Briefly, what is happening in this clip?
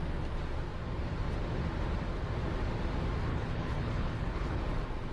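Steady cabin drone of a 2012 BMW 535i (F10) cruising at motorway speed: tyre and wind noise with its engine running under it, holding an even level throughout.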